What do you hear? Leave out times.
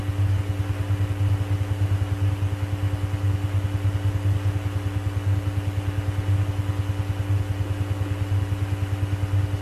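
Steady electrical hum and buzz on a recorded air traffic control radio channel between transmissions: a low hum with a steady higher tone above it and a fast, even flutter.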